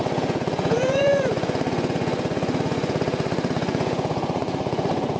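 Small gas engine on a canoe dredge rig running steadily with an even, rapid pulsing. About half a second in, a brief call sounds over it, rising and then falling in pitch.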